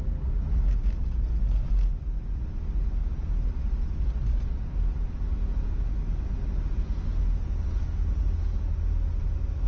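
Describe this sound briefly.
Car driving: a steady low rumble of engine and road noise.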